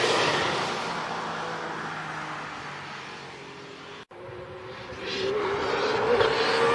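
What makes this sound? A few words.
car engine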